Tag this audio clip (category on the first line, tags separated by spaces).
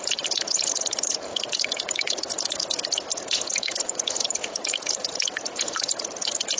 Soundscapes > Nature
creek river stream Water waterstream